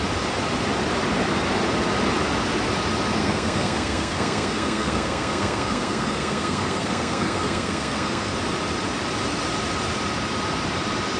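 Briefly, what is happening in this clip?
Subway train standing at an underground platform with its doors open: a steady roar of ventilation and equipment noise with a thin, steady high hum.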